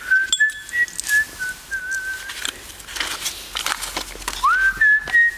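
A person whistling a short tune in two phrases, the second opening with a rising slide, with a few light clicks and knocks of handled tools in between.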